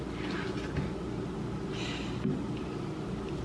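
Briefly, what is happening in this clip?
Small, dull kitchen knife working into the hard rind of a whole watermelon on a cutting board.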